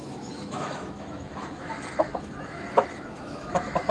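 Chicken clucking in short, clipped clucks: a pair about two seconds in, one a second later, and a quick run of four or five near the end.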